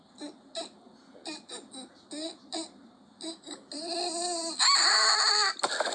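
A high-pitched voice making short giggle-like squeaks about twice a second, then a longer wavering whine that swells into a loud squeal about four and a half seconds in. It ends in a rough noisy burst that cuts off abruptly.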